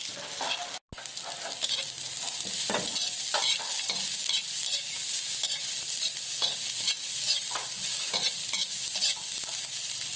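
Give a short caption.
Shallots frying and sizzling in a wok, with a metal wok spatula scraping and clinking against the pan as they are stirred.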